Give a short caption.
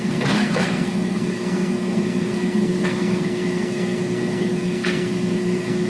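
Steady hum of running reef-aquarium equipment such as pumps, with a few short clicks.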